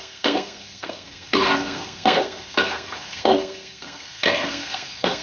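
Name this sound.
wok stirring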